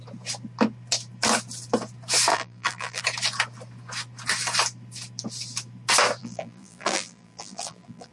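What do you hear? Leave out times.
Cardboard trading-card boxes being opened and wrapped card packs handled on a tabletop: a busy run of sharp clicks, taps and brief crinkling.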